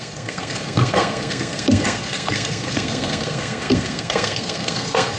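Soft, steady sizzle of a butter pan sauce in a cast-iron skillet on a low gas flame, with fish frying in a second pan. A few short, light knocks and clinks are heard about a second in, near two seconds, at four seconds and again near five.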